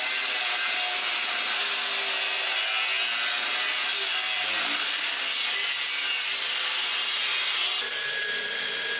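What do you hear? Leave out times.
Belt grinder grinding a small steel part, a sword pommel being shaped against the belt.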